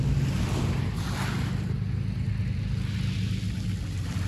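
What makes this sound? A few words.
waves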